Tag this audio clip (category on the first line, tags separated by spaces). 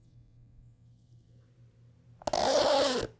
Sound effects > Objects / House appliances
coat jacket pants tent unzip zip zipper